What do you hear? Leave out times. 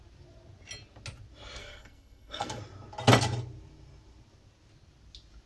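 Workbench handling noises as the soldering iron and tools are put down: a few light clicks and a rustle.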